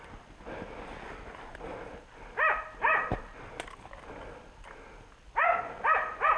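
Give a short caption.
Hunting dogs barking in short pitched barks.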